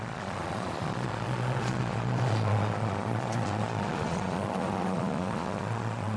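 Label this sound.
vehicle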